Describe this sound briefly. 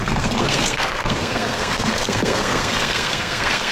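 Hurried footsteps and scuffling with sharp wooden knocks and clatter, as several men haul a collapsed man up off a wooden floor.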